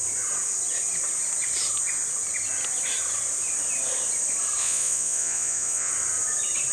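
Steady high-pitched drone of insects, with scattered short bird chirps.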